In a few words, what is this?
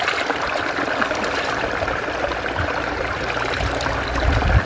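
stream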